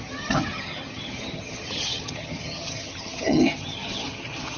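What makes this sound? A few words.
plants in mud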